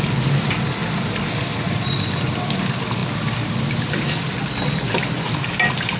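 Mutton liver bubbling steadily in its spiced yogurt gravy in a metal karahi. About five and a half seconds in, a wooden spoon knocks once against the pot.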